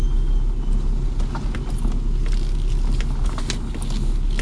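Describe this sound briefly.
Car driving slowly on a gravel road, heard from inside the cabin: a steady low rumble of engine and tyres.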